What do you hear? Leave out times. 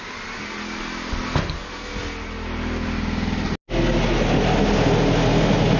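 DeWalt reciprocating saw running steadily while cutting through the rotted bathroom subfloor along the wall.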